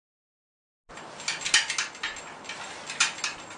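After about a second of silence, a handful of light metallic clinks and clanks from steel tubing being worked in a hand-wheel tube roller.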